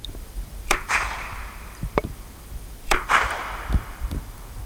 Lagunas de montebello - Deep blue water
mighty echoes inside one of the lagunas de bontebello, mexico.